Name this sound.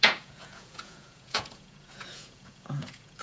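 rubbing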